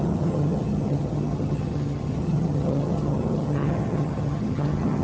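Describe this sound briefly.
Thunder rolling over steady rain.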